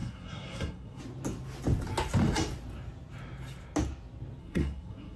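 Knocks and clatters from handling the hinged clear acrylic front door of a reptile enclosure as it is swung open, with about six separate thumps, the loudest about two and a half seconds in.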